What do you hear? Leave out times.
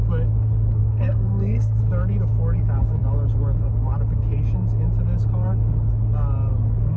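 Steady low drone of a C6 Corvette's V8 at a constant cruise, with road rumble inside the open-roof cabin, holding one pitch throughout.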